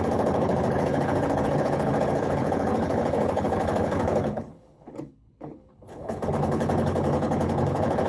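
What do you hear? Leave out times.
Domestic sewing machine stitching steadily at a fast, even speed while free-motion quilting, in three long runs.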